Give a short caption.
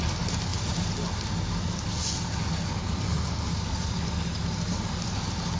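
A steady low motor hum runs throughout, with scattered faint clicks and rustling as a nylon cast net is handled and fish are picked out of it on the grass.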